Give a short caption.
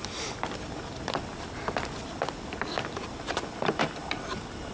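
Scattered, irregular wooden knocks and clicks as a wooden stool is handled and repaired.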